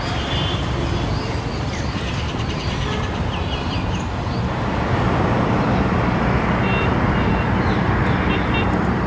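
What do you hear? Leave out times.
Outdoor ambience.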